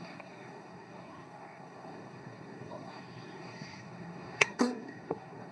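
A baseball bat hitting a front-tossed ball: a sharp crack about three-quarters of the way through, followed a moment later by a louder crack that rings briefly.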